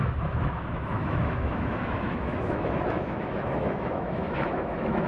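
Jet noise from BAE Hawk T1 aerobatic jets flying over the airfield: a steady, low rumble from their turbofan engines.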